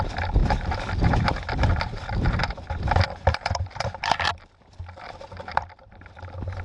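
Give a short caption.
Footsteps crunching through dry leaf litter and brushing through undergrowth, with rustling and knocks of handling noise from a camera mounted on the carried gun. The noise is irregular and pauses briefly a few times.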